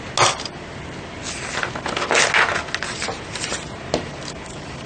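Metal rings of a ring planner snapping open with one sharp click, then paper pages rustling and sliding as a sheet is moved off the rings, with a lighter click a little later.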